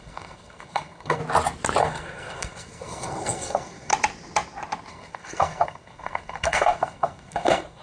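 Hard plastic parts of a Hasbro AT-ST toy vehicle clicking and knocking as they are handled and pressed together, with light rustling between. Scattered light clicks give way to a few louder clicks in the last few seconds.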